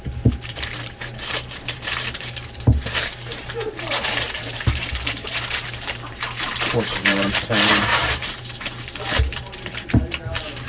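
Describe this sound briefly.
Trading-card pack wrappers crinkling as packs are opened and handled, with a few sharp knocks of hands and cards on the table.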